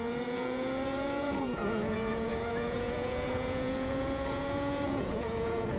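Ferrari F430's naturally aspirated V8 accelerating under load: the exhaust note climbs steadily in pitch and drops sharply at each upshift, twice, about 2 s and 5 s in.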